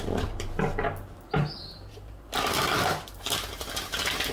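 A deck of oracle cards being shuffled by hand: a quick rattling flutter of cards about two and a half seconds in, lasting just over a second.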